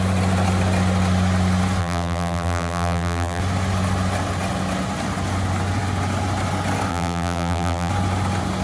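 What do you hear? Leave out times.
Kubota DC70 combine harvester working a rice crop.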